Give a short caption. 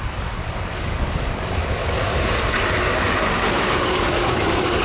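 Freight train of covered wagons passing close at speed. The rumble builds as it approaches.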